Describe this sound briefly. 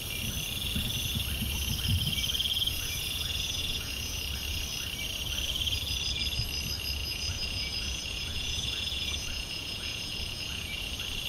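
Crickets and other night insects chirping in steady repeating patterns.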